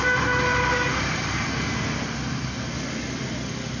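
A vehicle horn sounds at the start, a short toot followed by a held note of about a second, over a steady low rumble of road traffic.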